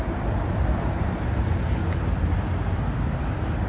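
Steady low outdoor rumble of street traffic.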